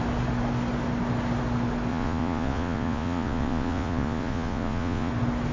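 Steady hum of a mass of honey bees over the open frames of a hive: one unbroken droning note over a constant hiss.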